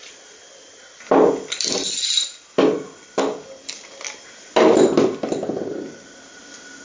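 Small metal parts of an old hand oiler clicking and knocking as they are handled and fitted together, with a short scrape about one and a half seconds in and a metallic clink that rings briefly about four and a half seconds in.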